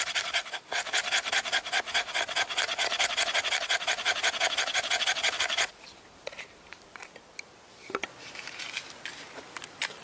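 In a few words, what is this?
knife scraping wood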